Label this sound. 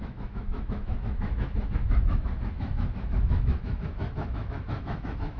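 steam train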